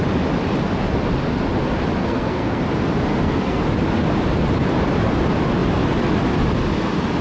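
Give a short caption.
Ocean waves breaking on a beach in a steady wash of surf, with wind noise on the microphone.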